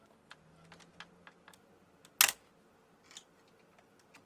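Light ticks and taps of hard plastic toy parts being handled, with one loud sharp click-clack about halfway through.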